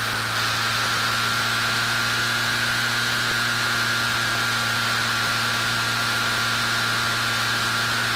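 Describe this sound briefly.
Onboard sound of a Formula 2000 race car's engine running on track.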